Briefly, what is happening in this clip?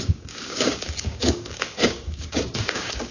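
Thick clay-textured slime with foam beads in it being squeezed, pressed and stretched by hand, giving a dense, irregular run of sticky crackles, pops and squelches.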